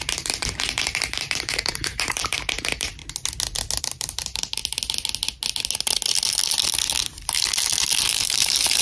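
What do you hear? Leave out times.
Short fingernails tapping and scratching fast on small cosmetic containers, a round black lid and a faceted glass perfume bottle with a metal collar.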